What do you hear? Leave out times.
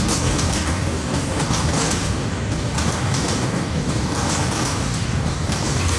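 Freight train cars rolling past close by: a steady rumble of steel wheels on rail, with a repeating clickety-clack as the wheelsets cross rail joints.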